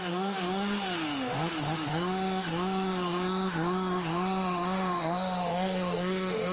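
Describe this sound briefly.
Stihl MS 382 two-stroke chainsaw at high revs cutting lengthwise through a squared timber.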